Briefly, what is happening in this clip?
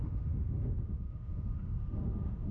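Wind buffeting the microphone on an open boat: a loud, uneven low rumble throughout, with a faint steady whine running underneath and a few small clicks.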